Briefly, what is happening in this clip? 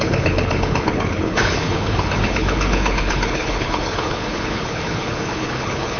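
Metal lathe running, spinning a weld-built-up aluminium part in its chuck.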